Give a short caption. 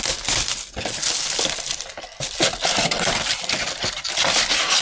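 Donruss Optic football mega box being opened by hand: cardboard sliding and scraping, and the plastic-wrapped packs crinkling and crackling as they are pulled out, with irregular sharp crackles and rustles.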